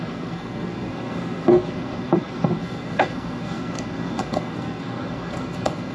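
Typing on a Microsoft Surface's keyboard cover: four heavier key strikes in the first half, then quick light key taps, over a steady low background hum.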